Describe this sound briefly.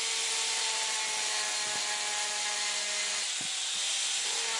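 Angle grinder with an abrasive cut-off wheel cutting through square steel tube: a loud, steady grinding hiss over the motor's whine, which sags in pitch now and then as the wheel bites.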